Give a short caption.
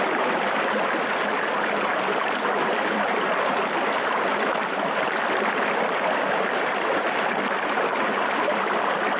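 Shallow, clear forest stream running over rocks close to the microphone: a steady, even rush and babble of water.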